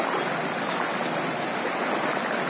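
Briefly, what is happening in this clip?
Floodwater rushing in a strong current across a submerged road, a steady, even sound of fast-flowing water.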